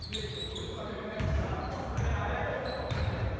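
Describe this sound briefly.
Basketball bouncing and thumping on a hardwood gym floor during play, with footfalls and short high sneaker squeaks. The sounds echo in a large hall.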